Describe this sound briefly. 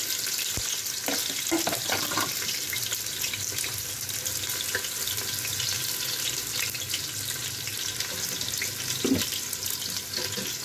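Chopped onion and whole garlic cloves sizzling steadily in hot oil in a pressure cooker.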